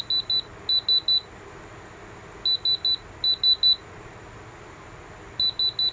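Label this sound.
diamond tester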